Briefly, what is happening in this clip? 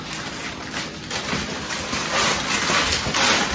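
Plastic shipping mailer bags rustling and crinkling in irregular handfuls as they are gathered up, with soft footsteps.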